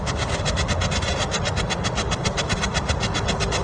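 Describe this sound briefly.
White strobe ground firework (Disco Flash White) burning, giving a rapid, even stream of small pops for the whole time.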